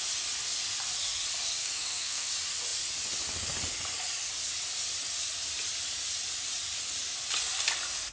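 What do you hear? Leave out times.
Spray mister misting houseplant leaves.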